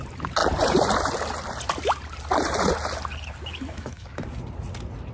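Kayak paddling: the double-bladed paddle dips and swishes through the water in two louder strokes, about a second and two and a half seconds in, followed by a few light knocks.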